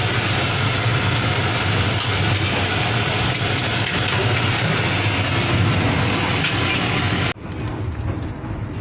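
Loud, steady running of the train's power-van diesel generator, a low hum with hissing noise over it, in the kitchen where chips are frying in a pot of oil over a gas burner. About seven and a half seconds in it cuts to the quieter rumble of the train running, heard inside a passenger cabin.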